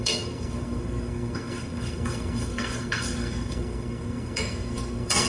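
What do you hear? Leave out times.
A metal spoon scraping and tapping as soft cream cheese is spooned from its tub into a frying pan, with a few sharp clinks.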